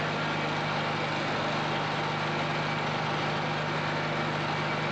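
Gasoline-engine core drill running steadily at constant speed while boring into concrete, a continuous even engine hum.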